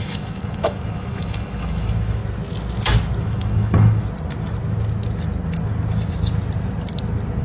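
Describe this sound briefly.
Black hockey tape being peeled off the roll and wrapped around a hockey stick shaft, making a series of short ripping peels at irregular intervals.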